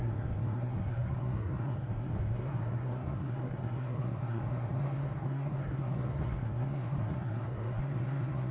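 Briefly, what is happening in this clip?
Steady, loud low rumble with a hiss above it, unbroken and unchanging.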